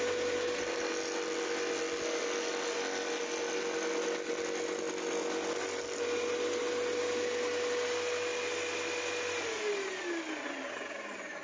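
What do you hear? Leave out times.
Corded electric drill driving a nibbler punch, its motor whining at a steady speed while the punch chops a slot through thin aluminium sheet.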